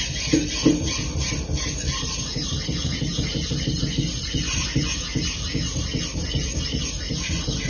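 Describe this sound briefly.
Steel blade of a Takamura Chromax kitchen knife being sharpened on a whetstone.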